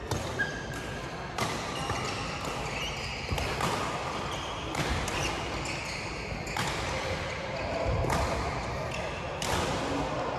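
Badminton rally: rackets hitting a shuttlecock with sharp cracks about every one to two seconds, around seven strikes, over a bed of background voices.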